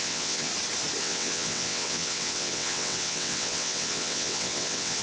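Steady rush of a small waterfall, thin streams of water splashing down a rock face.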